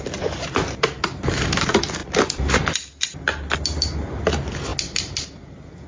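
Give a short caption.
Hands packing toiletries and small items into fabric and clear-vinyl zippered cosmetic pouches: irregular rustling, light clicks and taps of items being set down, and zips being run.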